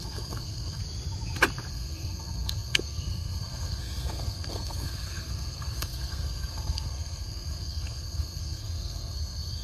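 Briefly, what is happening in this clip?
Steady high-pitched insect chorus of crickets or cicadas over a low background rumble.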